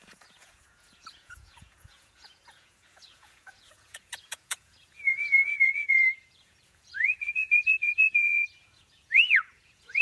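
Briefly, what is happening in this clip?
Chocolate Labrador Retriever puppies, 19 days old, whimpering.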